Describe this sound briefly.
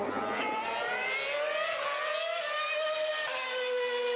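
Formula One cars' 2.4-litre V8 engines at high revs. The pitch rises steadily as a car accelerates.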